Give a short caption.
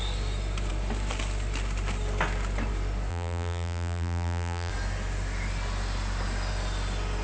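Hitachi hydraulic excavator's diesel engine running steadily under load as the arm and bucket dig silted mud out of a ditch.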